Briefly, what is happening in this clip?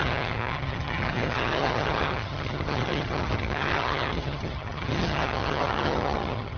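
Skis hissing through snow in a run of turns.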